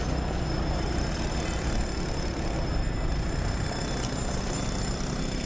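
Steady low vehicle rumble with an even hiss over it, with no distinct events.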